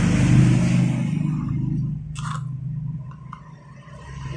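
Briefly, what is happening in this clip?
Handling noise of a blister-packed toy car card: the plastic bubble and cardboard crinkle and rub in the hands over a low hum.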